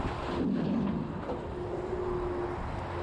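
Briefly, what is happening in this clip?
Steady rush of passing road traffic mixed with wind buffeting the microphone of a moving bicycle.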